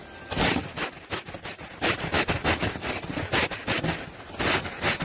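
Bee smoker's bellows being squeezed by hand, puffing air through the smoldering fuel in a string of short bursts, a few a second, the first and loudest about half a second in.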